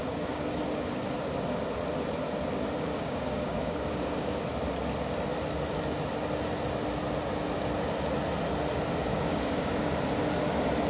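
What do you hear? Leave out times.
Indian Railways WAG-7 electric locomotives running slowly, with a steady hum that grows gradually louder as they come out of a tunnel. Heavy rain hisses over it.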